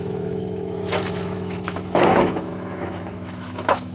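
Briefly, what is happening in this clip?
A plastic-wrapped car headlight assembly being handled and pushed into place in a car's front end: scattered clicks, knocks and crinkles of plastic wrap.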